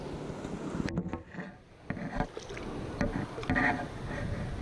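Shallow river water splashing and sloshing around the legs of a person wading, with a few sharp knocks.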